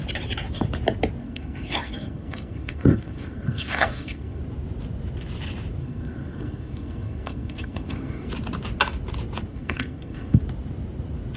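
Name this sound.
paper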